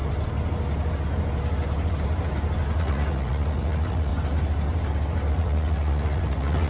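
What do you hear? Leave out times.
Bus engine and running noise heard from inside the passenger cabin: a loud, steady low drone.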